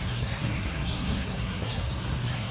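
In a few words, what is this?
bird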